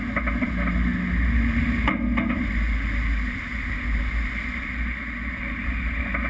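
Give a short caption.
Rough sea rushing and breaking around a ship's bow, with a constant low wind rumble on the microphone. A few sharp hits stand out.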